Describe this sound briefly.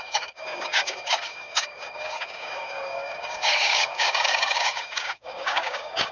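A stiff paper template being snipped with scissors and crinkled and rubbed as it is pressed against the car's rear wing. The snips, crinkles and rustles come irregularly throughout.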